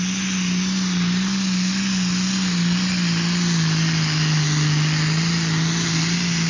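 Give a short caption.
A pulling tractor's engine running hard at steady high revs under load against the sled, its pitch wavering only slightly.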